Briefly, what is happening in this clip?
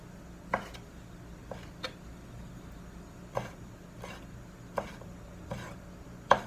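Chef's knife chopping raw beef on a wooden cutting board.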